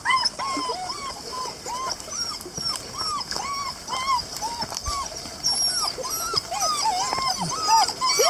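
Two-month-old puppies whimpering over and over: short, high, arched whines about two a second, with several overlapping near the end.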